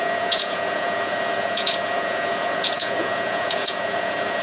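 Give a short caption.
Metal spoon clinking and scraping against a metal baking tray and zucchini shells as chickpea stuffing is spooned in.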